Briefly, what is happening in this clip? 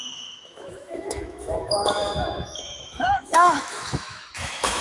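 Badminton doubles rally on an indoor wooden court: rackets hitting the shuttlecock and feet thumping on the floor in a string of sharp hits, with short high squeaks from sneakers sliding on the court.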